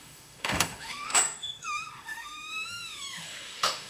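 Interior paneled door being opened: a knock from the latch under a second in, then the hinges squeak in a long creak that falls in pitch, with another knock near the end.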